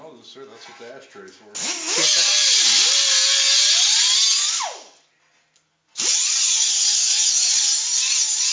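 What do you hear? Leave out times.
Small handheld cut-off tool with a thin abrasive wheel cutting and notching a steel bar, in four long runs with short pauses between. Its high whine sags and wavers in pitch as the wheel bites into the metal.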